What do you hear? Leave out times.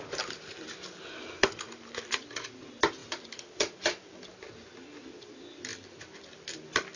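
Sheets of paper being handled and pages turned.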